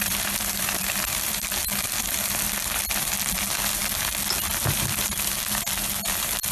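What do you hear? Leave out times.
Takoyaki batter balls sizzling in oil in a takoyaki plate: a steady crackling hiss.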